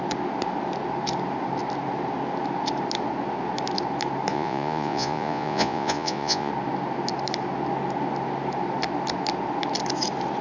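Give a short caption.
Small, irregular metal clicks and scratches of a lock pick and tension wrench working the pins in the Falcon SFIC core of an American Lock Series 3560 padlock.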